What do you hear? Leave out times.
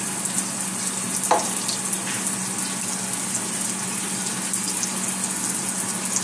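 Water running steadily from a gooseneck faucet into a sink, splashing over a newborn's head as his hair is rinsed and washed, with a steady low hum underneath.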